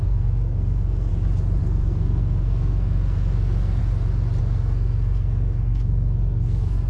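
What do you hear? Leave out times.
Fishing boat's engine droning steadily, with water washing along the hull and wind on the microphone.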